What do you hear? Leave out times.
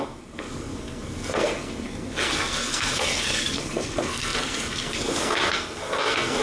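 Kitchen clatter out of sight.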